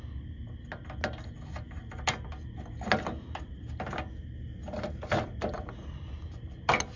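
Roller drive chain on a John Deere 7000 planter row unit being pulled and rerouted around its driven sprocket by hand: a handful of sharp, scattered metallic clinks of the chain links, the loudest about six and a half seconds in, over a steady low hum.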